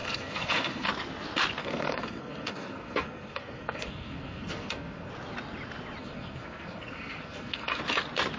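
Steady wind and water noise around a fishing kayak, broken by irregular sharp clicks and knocks of gear on the boat, with a cluster of louder knocks near the end.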